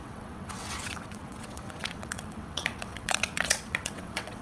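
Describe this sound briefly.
Clear plastic blister packaging crinkling and crackling as it is handled and opened.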